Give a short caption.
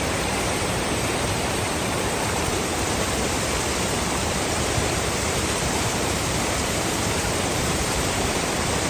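Whitewater rapids rushing steadily over rock slabs at the head of a waterfall.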